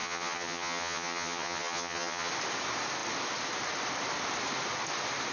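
Steady rain falling, an even hiss with a few faint drip ticks here and there.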